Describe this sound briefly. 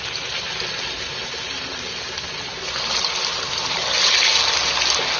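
Chicken 65 pieces deep-frying in hot oil in a kadai.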